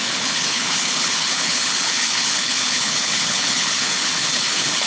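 Glassworking bench torch burning with a steady hissing flame. A single sharp click sounds near the end.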